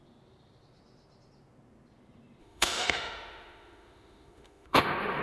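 An FX Bobcat arrow-shooting air rifle fires about two and a half seconds in: a sharp crack of released air, then a click as the arrow strikes, and a hiss that fades out. Near the end a second, louder sharp blast follows, with a longer hissing tail.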